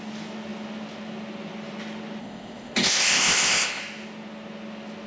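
Wire-feed (MIG) arc welder laying a short tack weld on a forged steel bracket: a sudden loud crackling hiss that starts about two and a half seconds in and stops after about a second. A steady low hum runs underneath throughout.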